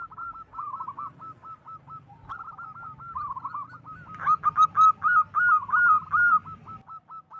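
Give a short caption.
Zebra dove (perkutut) cooing: phrase after phrase of rapid staccato coo notes.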